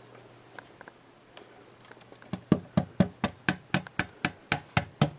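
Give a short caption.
Handling knocks and rustles on an iRobot Dirt Dog robot vacuum's plastic body.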